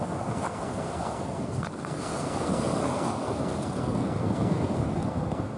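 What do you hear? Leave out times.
Small sea waves breaking and washing up a sand-and-shell beach in steady surf, with wind buffeting the microphone.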